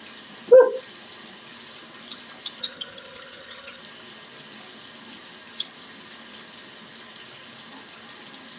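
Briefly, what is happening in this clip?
Bathroom sink tap running steadily, the water splashing over a hand held under the spout.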